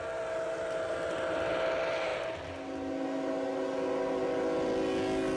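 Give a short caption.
Train whistle blowing a series of long blasts over the running noise of a train. It gives a short blast.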